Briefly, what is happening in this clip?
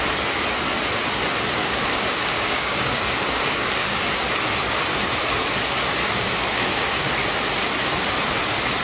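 A steady, even hiss that holds the same level, with no distinct events.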